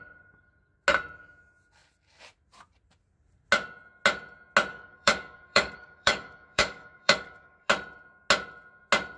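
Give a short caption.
Steel hammer striking a stuck brake anchor pin in a semi truck's brake spider, metal on metal.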